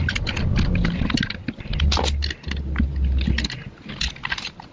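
Light metal clicks and clinks as a screwdriver snugs down the base screws of a Holley 94 carburetor and the carburetor body is handled. Low dull rumbles of handling come and go, the longest about two seconds in.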